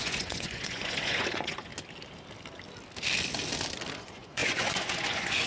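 Boiled clam shells clattering and rattling as they are scooped out of a large metal cooking pot and tipped onto a pile. The clatter comes in three bursts, with a short lull in the middle.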